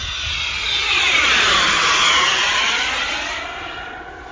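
K45G4 turbine jet engine of a radio-controlled F22 Raptor model jet making a pass overhead. It grows louder to a peak about two seconds in, then fades as the plane goes by.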